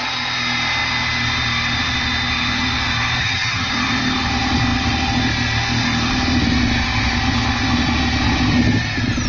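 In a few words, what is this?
electric drill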